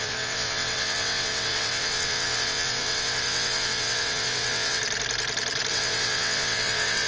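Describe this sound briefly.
Small homemade tin-can Stirling engine running steadily.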